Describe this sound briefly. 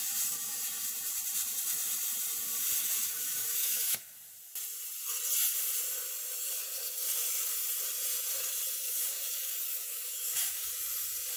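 Handheld plasma cutter cutting through a car's rear subframe.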